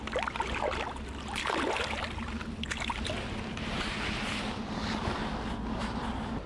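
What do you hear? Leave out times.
Water sloshing and splashing, with scattered clicks and rustles, as a crucian carp is put into a green mesh keepnet and the net is handled and lowered back into shallow water.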